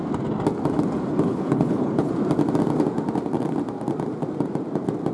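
Finale barrage of aerial firework shells: many bursts overlapping into a continuous rumble, with sharp cracks and crackling all through.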